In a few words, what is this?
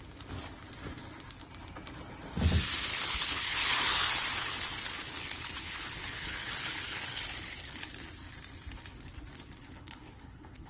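batter sizzling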